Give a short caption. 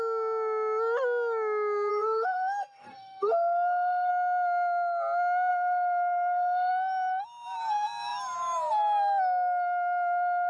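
Gray wolf howling close by: about four long, loud howls with short breaths between them.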